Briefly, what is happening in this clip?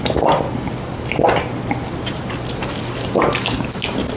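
A person gulping a drink.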